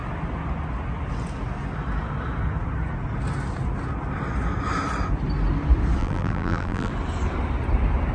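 Outdoor city background: a steady low rumble of distant traffic, footsteps on littered ground, and a short bird call about four and a half seconds in.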